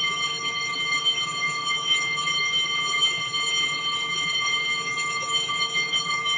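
Adler twin-bell alarm clock ringing continuously, its hammer rattling rapidly between the two bells at a steady pitch.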